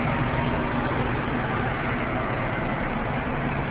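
Steady background noise with a low hum.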